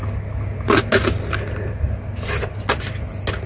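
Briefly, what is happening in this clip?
A blister pack of AAA batteries being opened by hand: repeated rustling, crackling and tearing of the card backing and plastic, with many short sharp clicks. A low steady hum runs underneath.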